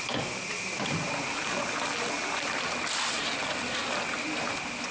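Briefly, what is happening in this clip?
Steady hum and thin whine of a motorized stirring kettle running, with a couple of metal clinks from a ladle against the steel pot.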